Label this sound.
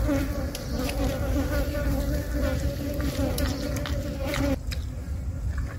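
insect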